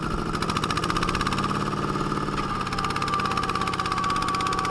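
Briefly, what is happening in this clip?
Two-wheel walking tractor's single-cylinder diesel engine running under load, hauling a trailer of rice sacks through mud and stubble, with a rapid, even chugging beat.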